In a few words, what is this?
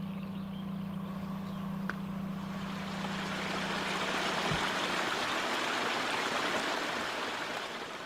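stream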